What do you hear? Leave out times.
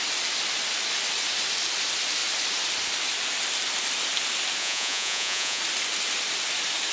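Steady rainfall on woodland leaves and rocks, an even hiss with no let-up. A few soft low thumps come through.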